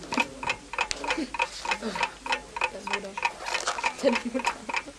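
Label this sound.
ticking clock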